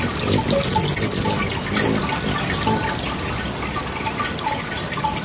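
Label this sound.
ambience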